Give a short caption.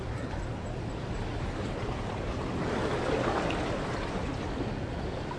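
Wind buffeting the microphone over sea water washing against the breakwater rocks.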